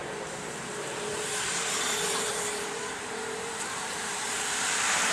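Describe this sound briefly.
A pack of racing bicycles riding past close by.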